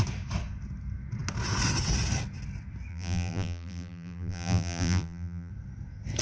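Cardboard and paper rustling and scraping in short bursts, with a longer rustle about two seconds in, as the box holding newspaper and shredded paper is handled.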